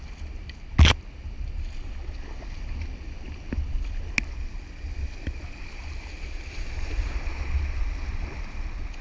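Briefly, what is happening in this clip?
River water rushing and splashing around a kayak running light rapids, with a steady low rumble of wind on the microphone.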